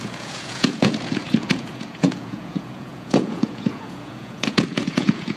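Aerial fireworks display: about a dozen sharp bangs and pops at irregular intervals, the loudest about a second in and again a little past halfway.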